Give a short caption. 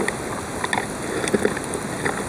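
Underwater sound picked up by a submerged camera: a steady wash of water with scattered, irregular clicks and crackles.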